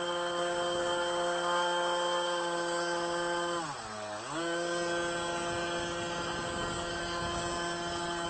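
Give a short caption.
Model boat's HK 2842 water-cooled brushless electric motor whining steadily at speed.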